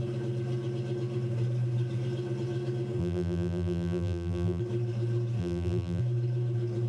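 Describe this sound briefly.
1995 Ford Mustang GT's 5.0-litre (302) V8 idling steadily through Flowmaster mufflers, with no revs.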